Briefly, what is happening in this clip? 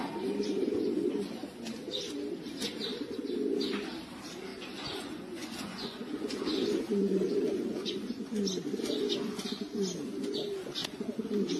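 Many domestic pigeons cooing over one another: a continuous low burbling with individual coos standing out now and then. Scattered short sharp clicks and taps run through it.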